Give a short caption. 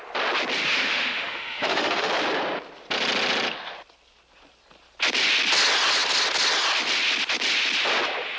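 Gunfire in a firefight: near-continuous bursts of automatic small-arms fire mixed with single shots.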